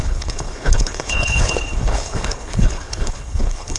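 Footsteps crunching through dry leaf litter and undergrowth, with branches and brush rustling against the walker, in uneven heavy steps; the loudest thuds come about a second in and near three seconds. A brief high steady beep sounds about one and a half seconds in.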